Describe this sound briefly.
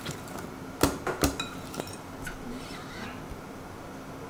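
Metal wire whisk stirring thick batter in a glass mixing bowl, the wires clinking against the glass now and then.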